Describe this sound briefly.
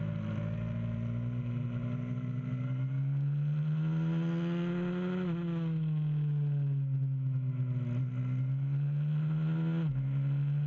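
Onboard sound of a 125cc supermoto pit bike's single-cylinder engine at track pace: the revs climb on the straights and fall away into the corners, again and again, with a few sharp dips where the throttle shuts or a gear changes.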